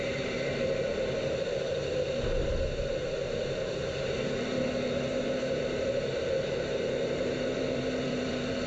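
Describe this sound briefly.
A 60 HP Makino machining center's spindle running a 90° chamfer mill at about 2,100 rpm, chamfering drilled holes in a cast iron tombstone under coolant.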